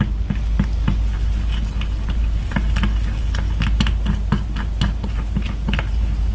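A tiny utensil stirring a soft white mixture in a small glass bowl, clicking and scraping against the glass in quick, irregular ticks that stop about five and a half seconds in. A steady low hum runs underneath.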